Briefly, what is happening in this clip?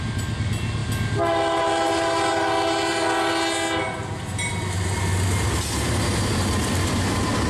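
Diesel freight locomotive horn blowing the grade-crossing signal: long, long, short, long. A crossing bell ticks steadily under the first three blasts. After the last blast the locomotives pass close by with a loud engine and wheel rumble, and crude-oil tank cars follow, clattering over the rails.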